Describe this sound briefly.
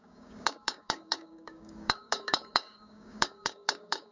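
A metal hammer tapping repeatedly on a Volkswagen Beetle engine's cast-iron cylinder barrel.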